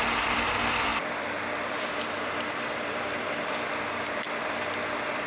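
A vehicle engine idling steadily. About a second in, the sound drops abruptly to a quieter, steady mechanical hum, with a few faint clicks.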